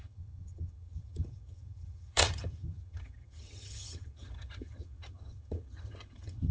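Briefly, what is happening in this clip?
Corgi puppy mouthing and chewing, ending on a spiky rubber toy bone: scattered small crunching clicks.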